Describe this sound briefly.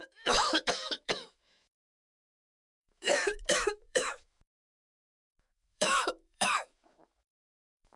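A person coughing in four short fits of two to four harsh coughs each.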